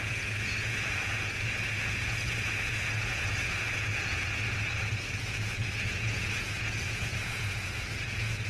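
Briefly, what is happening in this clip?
Kawasaki ZZR1400's inline-four engine running steadily at road speed, mixed with a constant rush of riding wind.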